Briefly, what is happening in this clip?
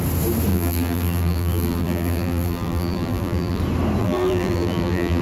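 Steady low hum of a commuter train standing with its doors open, with small birds chirping now and then in short, high calls.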